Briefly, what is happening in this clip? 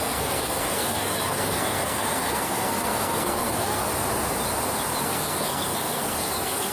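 Steady summer rain shower falling on grass.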